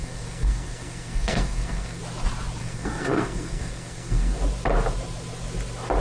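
Clear plastic card holders being handled and set down on a tabletop mat: four or five short, sharp plastic clacks a second or more apart.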